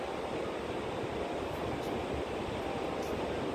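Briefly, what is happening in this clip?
Steady wash of surf with wind rumbling on the microphone.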